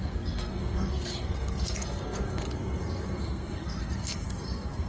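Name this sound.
glass jar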